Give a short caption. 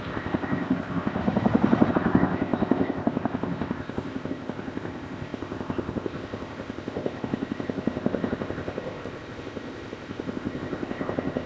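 RAF Boeing Chinook HC6A tandem-rotor helicopter flying.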